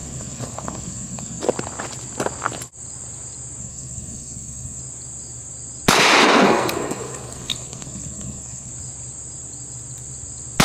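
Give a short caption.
A Webley Mk VI revolver firing .455 Webley cartridges.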